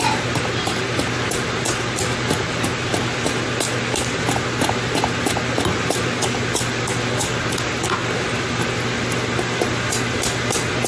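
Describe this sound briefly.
Knife peeling the hard skin off a kabocha squash on a wooden cutting board.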